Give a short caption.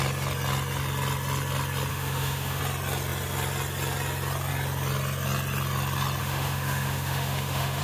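Tractor's diesel engine running at a steady, unchanging pace under way on the road, heard from the driver's seat.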